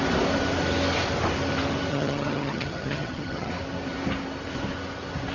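Steady low machinery hum at an aircraft door and jet bridge, easing a little in level as it goes, with scattered light clicks and knocks.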